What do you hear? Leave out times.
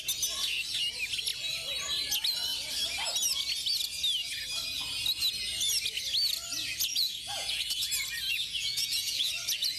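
Oriental magpie-robin (kacer) singing rapid chirps and whistles within a dense, continuous chorus of many other magpie-robins singing at once.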